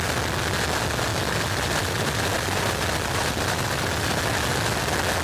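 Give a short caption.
Steady roar of a KC-130J tanker in flight, heard from aboard: its four turboprop engines as a steady low drone under a rush of airflow.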